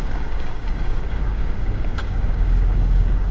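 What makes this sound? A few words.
pickup truck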